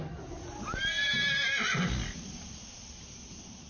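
A horse whinnying once, about a second in: the call sweeps sharply up, holds for about a second, then wavers and breaks up.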